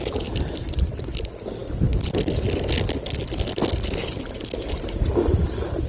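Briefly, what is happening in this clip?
Seawater sloshing and lapping against the breakwater.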